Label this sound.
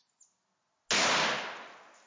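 rifle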